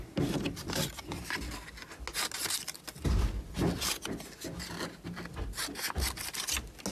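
Pieces of construction paper being handled and slid across a tabletop, making irregular rubbing and scraping strokes.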